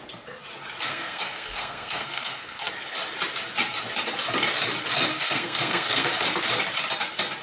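Wire balloon whisk beating pancake batter in a stainless steel saucepan: a fast, steady clatter of the wires scraping and ticking against the pan's sides, several strokes a second, starting abruptly.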